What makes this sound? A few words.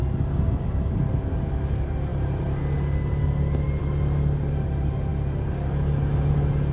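vehicle engine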